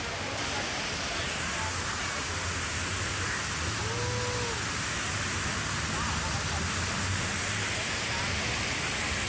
Ebertplatz Köln, Deutschland - fountain, square ambience
after a long time, this fountain has been activated again, probably for a series of event in order to revive this place and attract people to stay. Ebertplatz was abandoned for a while, and seemingly has become a rather problematic neighbourhood.
(Sony PCM D50, Primo EM172)